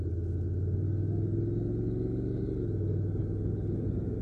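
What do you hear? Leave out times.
Honda NC750X DCT motorcycle's parallel-twin engine running under way, mixed with steady wind rumble on the onboard microphone.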